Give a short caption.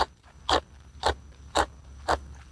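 A person chewing a mouthful of food close to a clip-on microphone.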